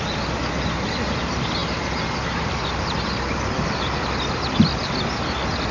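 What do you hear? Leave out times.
Many small birds chirping over a steady outdoor background hum, with a few soft low thuds.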